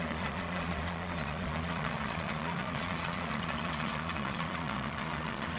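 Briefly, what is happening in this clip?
The engine of a heavy earth-moving machine running steadily while grading ground.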